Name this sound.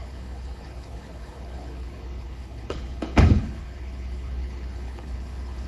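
car door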